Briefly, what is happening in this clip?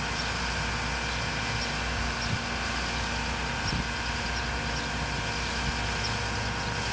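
The 2005 Freightliner M2 bucket truck's engine running steadily while the Altec AN650-MH boom is worked.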